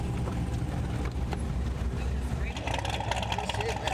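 Low, steady drone of the Dodge Charger's stroked 392/426 Hemi V8 and road noise heard inside the cabin while cruising. About three seconds in the drone drops away and a different, higher steady sound takes over.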